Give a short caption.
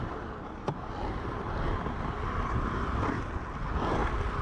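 Skateboard wheels rolling over a rough concrete bowl.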